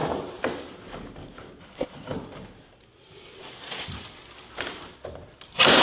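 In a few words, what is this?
staple gun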